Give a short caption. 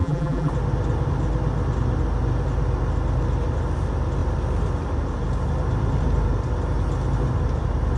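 Tractor-trailer on the road: a steady, loud low rumble of engine and road noise that never lets up.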